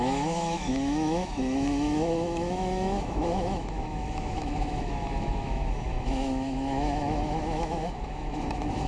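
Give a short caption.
A vehicle engine revving up and down again and again, its pitch rising and falling with the throttle, over a steady low rumble.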